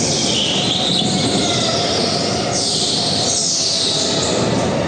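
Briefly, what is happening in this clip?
Go-kart driving on a track.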